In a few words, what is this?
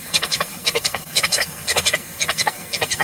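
clicking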